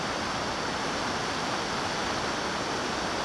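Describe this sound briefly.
Steady rush of airflow noise on an FPV plane's onboard camera in flight.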